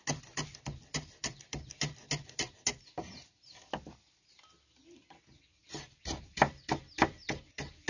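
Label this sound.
food preparation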